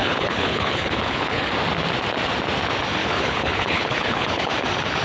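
Steady rain falling, with many sharp drop ticks close by scattered through it.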